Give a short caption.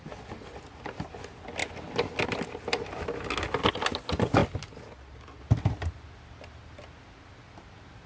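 Cardboard toy box and its plastic packaging being handled and opened: a busy run of scraping, rustling and clicks.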